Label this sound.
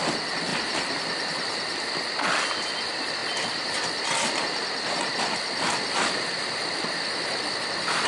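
buzzing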